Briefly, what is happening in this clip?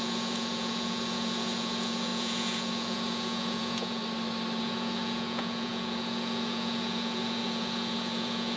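TIG welding on steel.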